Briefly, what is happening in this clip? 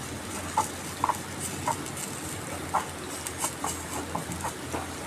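A small spoon tapping and scraping against a miniature cooking pan while stirring: light, irregular clicks.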